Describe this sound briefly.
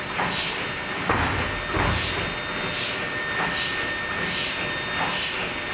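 Heidelberg GTO 52 sheetfed offset printing press running in production.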